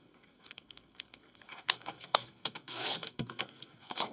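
Fiskars sliding paper trimmer cutting white cardstock: paper handling and scattered clicks as the card is positioned, then short scraping swishes as the blade is drawn along the rail.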